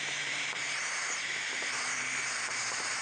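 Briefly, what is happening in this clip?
A plastic trigger spray bottle squirting tack solution in a rapid series of short sprays.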